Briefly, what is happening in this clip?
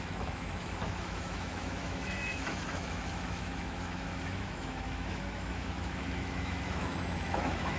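Caterpillar hydraulic excavator's diesel engine running steadily under load while it digs.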